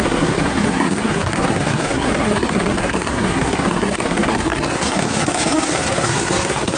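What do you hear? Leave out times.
MH-60 Seahawk helicopter's turbines and main rotor running at takeoff power, a loud steady din.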